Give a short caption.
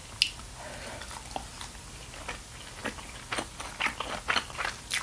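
Close-miked eating of fish cake udon.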